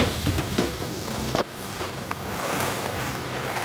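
Skis sliding across a rail and scraping over snow, a steady hiss broken by a few sharp knocks as the skis hit and leave the rail.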